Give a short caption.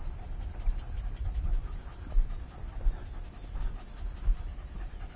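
Hunting dogs barking and yelping a few times.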